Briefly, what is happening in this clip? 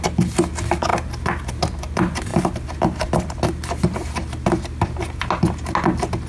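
Fingers pressing the bubbles of a silicone pop-it fidget toy.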